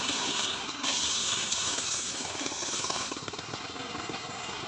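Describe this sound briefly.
Homemade engine-driven table circular sawmill (gergaji srekel) running steadily while ripping mahogany boards. The high cutting noise swells and drops back several times as the wood is pushed through the blade.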